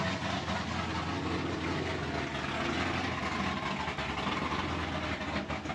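Naturally aspirated 454 cubic-inch LS Warhawk V8 in a pickup running at idle, loud and steady.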